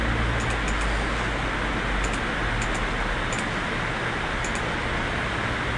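Computer mouse clicking: a scattering of light clicks, several in quick pairs, over a steady hiss.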